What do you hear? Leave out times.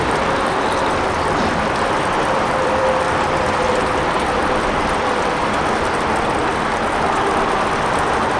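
Steady rushing outdoor background noise with a faint, even hum under it.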